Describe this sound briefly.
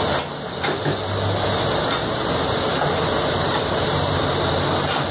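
Forge blower running with a steady hum, with a few sharp metallic clicks and taps scattered through it as hot iron is handled with tools.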